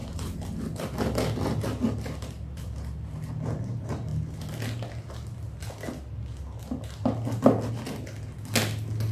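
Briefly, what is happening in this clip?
Plastic wrapping and packing tape crinkling and tearing as a parcel is cut open with a small knife.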